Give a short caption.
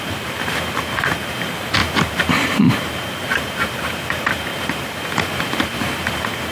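Small Lego plastic pieces being handled and pressed onto a Lego model: scattered plastic clicks and taps at irregular intervals, with a couple of brief rustles.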